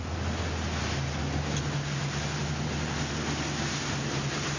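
Sportfishing boat's engines running steadily under way while trolling, over the rush of the churning wake and wind on the microphone; the engine hum grows fuller about a second in.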